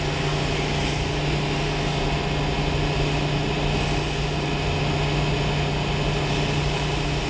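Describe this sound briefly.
Hand-held gas torch burning with a steady hiss as its flame heats a copper pipe fitting before soldering, over a steady low hum of running machinery.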